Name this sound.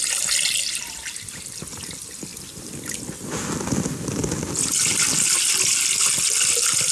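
water pouring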